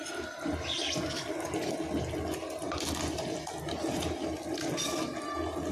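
Boiled sago being scraped from a plastic tub into a steel pot of jaggery payasam: wet sloshing and plopping, with a few sharp clicks of the tub against the pot.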